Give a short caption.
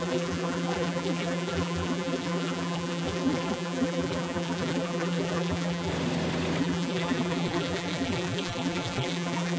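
Yanmar 850 combine harvester running steadily under load while it cuts and threshes rice, its engine and machinery making a continuous hum, heard close from the operator's seat.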